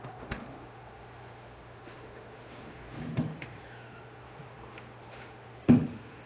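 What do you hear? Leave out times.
Handling noise of a Sangean ATS-909X portable radio being lifted out of its cardboard box and turned over.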